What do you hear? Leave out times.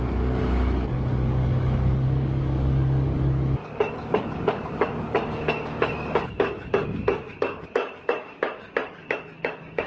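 Small Suzuki outboard motor on an inflatable dinghy running steadily under way.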